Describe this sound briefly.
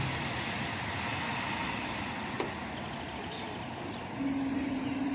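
Scania fire engine's diesel engine running at low speed as the truck pulls in and maneuvers.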